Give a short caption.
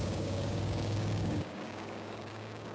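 Engines of off-road race jeeps and buggies running loud and steady.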